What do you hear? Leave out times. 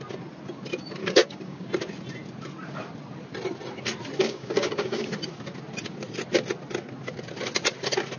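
Irregular sharp knocks and clicks, some much louder than others, over a steady low hum.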